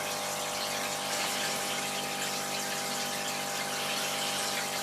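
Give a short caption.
Aquarium filter and water pump running: a steady rush of moving water over a constant mechanical hum.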